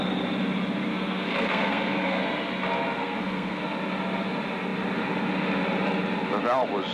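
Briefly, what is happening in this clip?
Steady, loud machinery drone with a low hum that holds without a break.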